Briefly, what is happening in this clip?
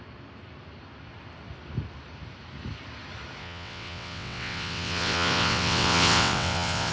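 Boeing 737-800 jet airliner on final approach, passing low overhead.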